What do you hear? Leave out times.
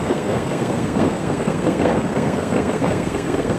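Wind buffeting the microphone and water rushing and spraying along the hull of a Mark VI patrol boat running at high speed, a loud steady roar with a thin, steady high whine over it.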